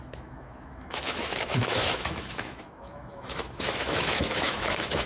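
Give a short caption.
A cat rummaging in an open cardboard tea box, rustling and crinkling the box and the packets inside in several bursts.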